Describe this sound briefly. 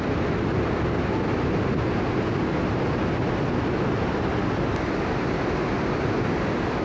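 Ocean surf breaking and washing ashore: a steady, continuous rushing.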